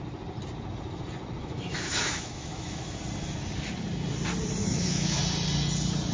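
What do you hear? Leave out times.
Compressed air hissing through a tyre inflator chuck into a tubeless 11R22.5 truck tyre on a steel rim.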